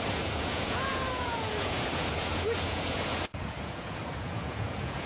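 Steady rushing of water pouring over a river weir, with a short falling call about a second in. After a sudden cut, quieter water runs through a concrete channel.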